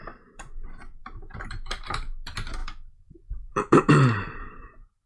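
Typing on a computer keyboard: a quick run of keystrokes as a text label is retyped. About four seconds in comes a short wordless vocal sound, the loudest moment.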